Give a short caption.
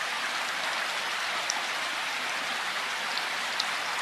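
Steady rain falling, with the occasional louder drop ticking out of the even hiss.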